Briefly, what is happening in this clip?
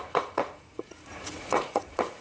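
Cleaver chopping cooked beef on a wooden chopping board.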